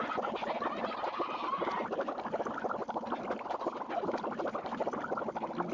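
Sped-up, heavily processed voice track: a rapid, garbled babble with no clear words.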